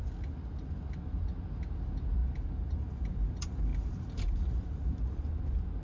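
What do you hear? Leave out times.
Road and engine noise heard from inside a moving car's cabin: a steady low rumble.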